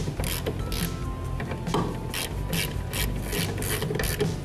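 Hand ratchet with a 14 mm socket clicking as it turns a brake caliper bracket bolt. The clicks are irregular, with one louder clack about two seconds in.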